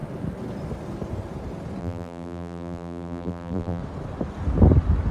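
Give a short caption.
Isuzu recovery truck's engine running, powering the hydraulics as its tilting bed, loaded with a small crawler bulldozer, is brought down level.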